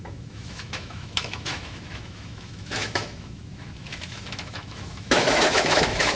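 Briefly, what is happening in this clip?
A few light knocks.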